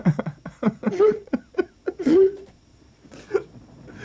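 A man laughing in short, choppy bursts. The laughter dies down about three seconds in, then picks up again more faintly.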